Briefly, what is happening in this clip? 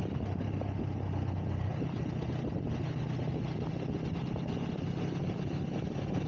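Motorcycle engine running steadily while riding, its pitch holding fairly even throughout.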